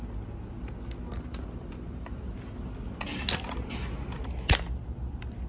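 Sharp plastic clicks and knocks from handling a fuel pump module as the pump is worked out of its basket: one click about three and a half seconds in, a louder one about a second later, and a faint one near the end.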